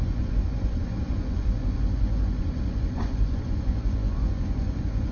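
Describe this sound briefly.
Tow truck engine idling with a steady low rumble, with a few faint clicks over it.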